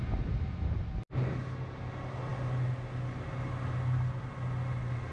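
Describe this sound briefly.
A motorboat's engine running steadily at speed, a deep hum, with water rushing past the hull and wind on the microphone.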